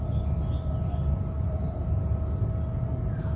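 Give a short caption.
Steady high insect chorus over a constant low rumble, with a few faint bird chirps.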